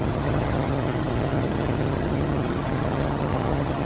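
Paramotor engine and propeller running steadily in flight, holding an even pitch with no change in throttle.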